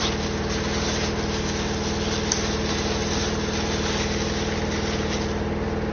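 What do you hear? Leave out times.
Thin plastic bagging crinkling and rustling as hands pull a power cord and small accessories out of their wrapping, over a steady low machine-like hum.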